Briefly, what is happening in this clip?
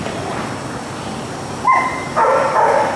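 Dog barking.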